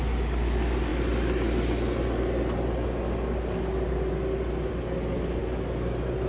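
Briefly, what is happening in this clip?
Farm tractor's diesel engine running steadily, a constant low drone.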